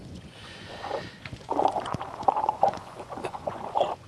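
Lake water splashing and sloshing as a smallmouth bass is let back into the water over the side of a boat, with a few sharp knocks near the end.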